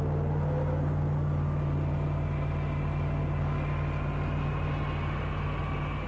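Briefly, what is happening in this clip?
Concorde 001's Olympus 593 jet engines running as the aircraft taxis: a loud steady low rumble with thin turbine whines slowly rising in pitch.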